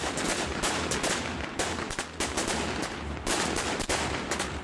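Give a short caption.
A fireworks finale barrage.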